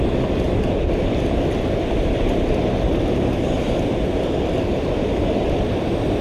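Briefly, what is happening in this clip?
Steady rushing noise of wind on the microphone and waves against the rocks, while a spinning reel is cranked in against a hooked, fighting fish.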